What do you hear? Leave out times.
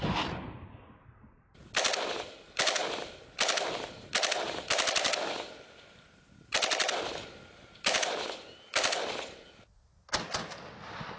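VULKAN-M bullpup Kalashnikov rifle in 5.45 firing.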